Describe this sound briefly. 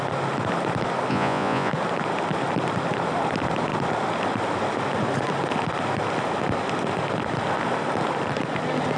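Floodwater rushing down a street: a steady wash of water noise dotted with many sharp splashes and patters.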